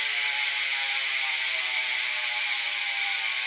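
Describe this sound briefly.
Freshly rebuilt Profile Elite rear BMX hub freewheeling, its six new pawls clicking over the ratchet ring in a fast, even buzz. The pitch slowly drops as the spinning wheel slows.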